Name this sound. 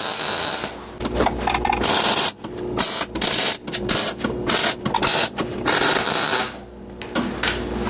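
MIG welder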